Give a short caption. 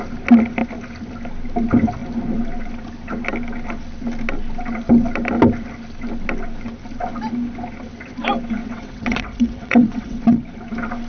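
Water washing and splashing along the hull of an outrigger canoe under way, with irregular sharp splashes and knocks from paddling and a steady low hum underneath.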